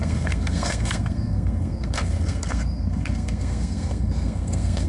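Close handling noise: scattered clicks and rustles as a toy rifle with a sling is handled next to the microphone, over a steady low rumble.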